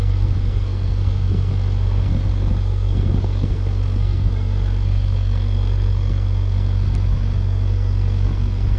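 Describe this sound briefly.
Boat engine running at a steady speed, a loud low drone that holds an even pitch throughout.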